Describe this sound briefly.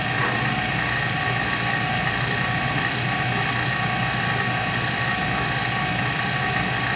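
Leak-test bench equipment running: a steady pump-motor whir with a constant high whine over a hiss, unchanging throughout.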